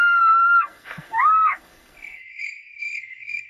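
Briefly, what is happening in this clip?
A young woman's high, drawn-out hooting calls made through a cupped hand, imitating seals to lure them in.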